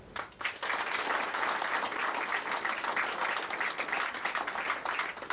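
Audience applauding: a few scattered claps, then steady dense clapping from many people that stops just before the end.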